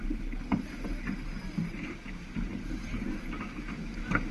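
Wind on the microphone and water rushing past the hull of a J/105 sailboat under way upwind, a steady low rumble with a few sharp clicks and knocks from the deck gear.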